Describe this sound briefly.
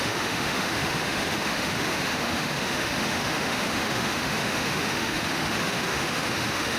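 Brooks River rushing steadily, an even, unbroken wash of water noise.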